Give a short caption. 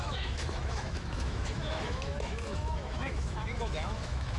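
Distant voices calling out across the field over a steady low rumble of wind on the microphone.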